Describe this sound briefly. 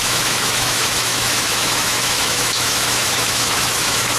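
Moderate rain falling on tree leaves.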